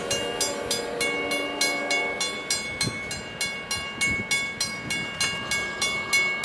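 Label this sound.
freight train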